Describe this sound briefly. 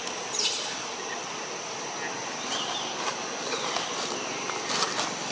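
Steady high-pitched insect drone.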